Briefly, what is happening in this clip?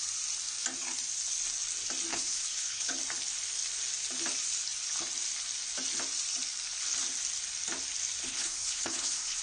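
Pork curry sizzling in hot oil in a steel kadai. A steel spoon stirs and scrapes the meat around the pan, with frequent short clinks against the metal.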